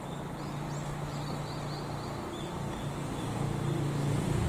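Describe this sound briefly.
A motor vehicle passing close by.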